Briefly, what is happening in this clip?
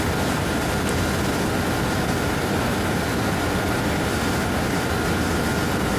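Steady rushing noise with a faint, thin high whine running through it.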